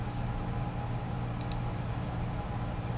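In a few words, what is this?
clicks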